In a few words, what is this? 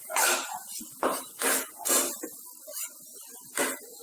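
spoon stirring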